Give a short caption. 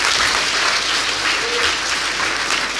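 Audience applauding: many people clapping steadily.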